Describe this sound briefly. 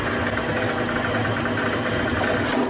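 A machine running with a steady hum, over which thin plastic bags crackle sharply again and again as rubber drum bushes are packed into them by hand.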